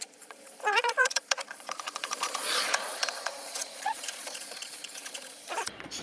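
Dense clicking and metallic rattling of hand tools and fasteners while car dashboard trim is being unscrewed, with a brief warbling pitched squeak about half a second in.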